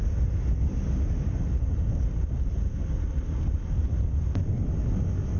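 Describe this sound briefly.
Wind buffeting the microphone on a moving motorcycle, a loud steady rumble with the bike's engine and road noise underneath and a constant high hiss.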